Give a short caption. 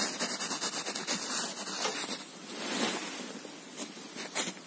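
Irregular scratching and rubbing of fabric: a cloth toy mouse with a furry tail being wiggled and dragged along an upholstered sofa edge.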